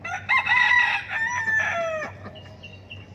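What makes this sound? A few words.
rooster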